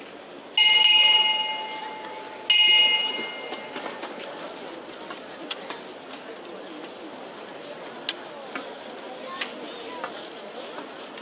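Processional throne bell struck twice, about two seconds apart, each stroke ringing clearly and fading over about a second. These are signal strokes to the throne's bearers. Crowd murmur with small clicks follows.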